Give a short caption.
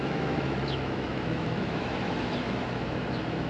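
A car driving along a narrow paved country lane, heard as steady tyre and wind noise with a low engine hum.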